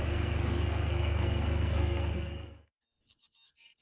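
A steady low hum cuts off about two and a half seconds in. After a brief silence a bird chirps rapidly: a quick string of short, high tweets, several sliding downward, louder than the hum.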